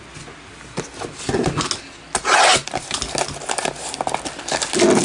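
Hands rubbing and scraping a shrink-wrapped cardboard hobby box of trading cards, starting to get at the plastic wrap; scattered small clicks with one louder scrape about two and a half seconds in.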